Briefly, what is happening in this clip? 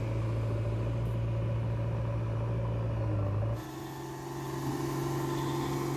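Heavy diesel engines of earthmoving vehicles running.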